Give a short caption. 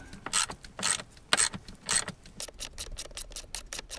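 Socket ratchet clicking as it undoes the master cylinder mounting nuts on a C4 Corvette.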